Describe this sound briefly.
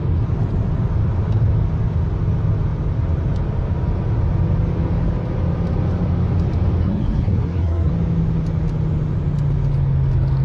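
Heard from inside the cabin, a 2019 Volkswagen Jetta's 1.4 TSI turbocharged four-cylinder engine drones steadily over road and tyre noise while driving. Its pitch rises and falls a few times.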